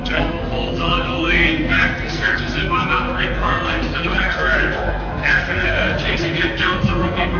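Continuous indistinct talking of people close by in the grandstand crowd.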